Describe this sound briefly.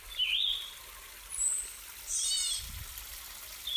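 Birds calling.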